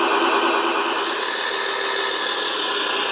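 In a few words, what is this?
truck horn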